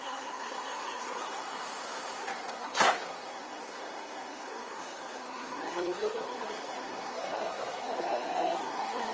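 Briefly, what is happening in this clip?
Transit bus interior on the move: steady engine and road noise.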